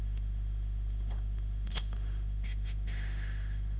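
Computer mouse clicking a few times, with one sharper click about one and a half seconds in and a brief soft hiss near the end, over a steady low electrical hum.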